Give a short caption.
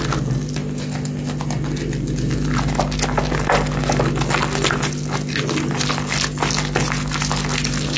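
Hands squeezing and kneading thick soap lather: a faint, irregular wet crackling of foam with a few sharper pops scattered through.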